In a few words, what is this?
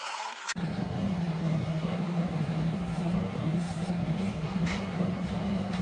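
machine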